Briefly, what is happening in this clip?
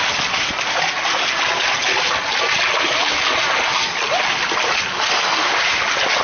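Swimming-pool water splashing and trickling, with a swimmer doing front crawl, at a fairly steady level.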